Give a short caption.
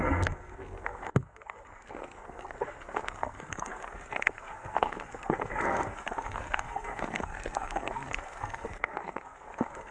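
Muffled sloshing and gurgling of seawater heard through a camera held just under the surface while snorkelling.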